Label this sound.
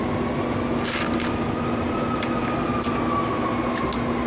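aluminium foil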